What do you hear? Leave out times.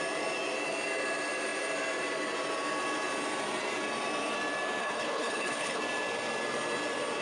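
Miele Scout RX3 robot vacuum cleaner running on carpet: a steady whir of its suction fan and brushes, with a constant high-pitched whine over it.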